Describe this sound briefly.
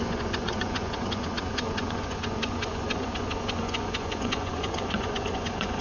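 Estate Swing ES 1000 linear-actuator gate opener arm running closed.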